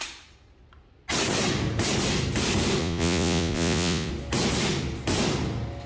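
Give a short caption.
Rifle shots: a few single shots early on.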